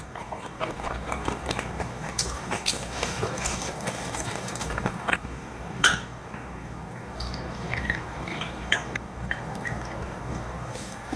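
Soju poured from a glass bottle into a small shot glass, the gurgle rising in pitch as the glass fills, amid scattered light clicks.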